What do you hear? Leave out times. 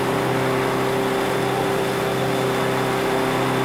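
A boat's engine running steadily.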